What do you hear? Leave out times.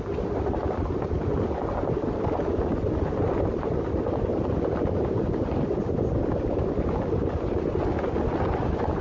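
Ford F-150 pickup truck driving slowly on a dirt road: a steady rumble of engine and tyres on the dirt, with wind on the microphone and scattered small ticks and knocks from stones and bumps.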